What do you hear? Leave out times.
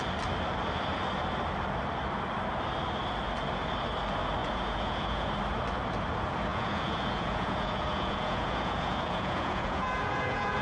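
A siren sounding over steady city noise.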